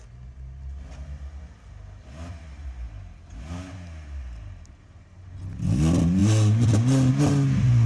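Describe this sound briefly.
Kia Optima 2.4's four-cylinder engine heard through its tuned exhaust with a vacuum-operated valve, revved in repeated sharp blips whose pitch climbs and falls back.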